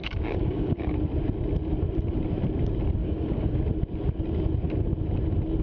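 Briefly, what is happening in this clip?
Steady rumbling noise of a bicycle on the move: wind buffeting the camera microphone together with tyre noise.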